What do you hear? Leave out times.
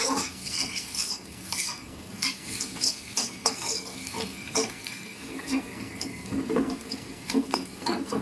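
Eggs and vegetables sizzling in a black kadai while a flat metal spatula stirs and scrapes them around the pan in quick, irregular strokes, scrambling the eggs.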